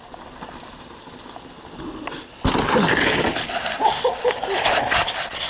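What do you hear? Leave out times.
Mountain bike rolling fast over a dirt forest trail, picked up by a camera mounted on the bike: tyre rumble, rattling and wind noise with many sharp knocks.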